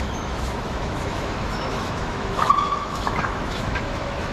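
City street ambience: a steady rumble of road traffic, with a brief faint tone about two and a half seconds in.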